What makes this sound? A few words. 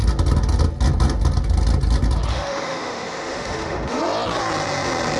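car exhaust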